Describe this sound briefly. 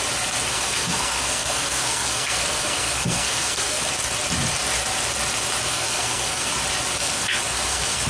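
Pork chop searing in a hot cast-iron skillet: a steady frying sizzle with scattered sharp pops of spattering fat.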